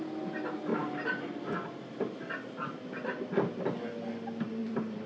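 Running sound inside a JR Kyushu 415 series 1500 subseries electric motor car: a whine from the traction motors and gears over the rumble of the wheels on the rail, with irregular clacks from rail joints and short squeaks.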